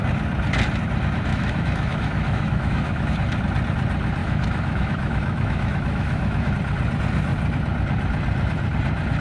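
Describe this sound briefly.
Kubota combine harvester's diesel engine running steadily.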